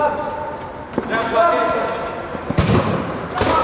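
Players' voices calling out during an indoor futsal match, with a few thuds of the ball being kicked, one about a second in and another near three seconds in.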